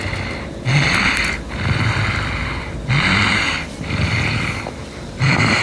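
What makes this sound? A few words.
breathing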